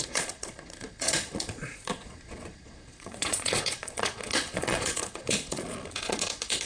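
Clear plastic blister tray of an action-figure box crinkling and crackling as it is handled to free the figure: a run of irregular sharp clicks and crackles, busiest in the second half, with one loudest snap near the end.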